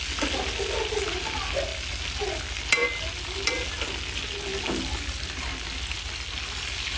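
A perforated steel skimmer stirs cooked rice with peas in an aluminium pot over heat, with a steady sizzling hiss. Around the middle, the spoon clinks against the pot twice.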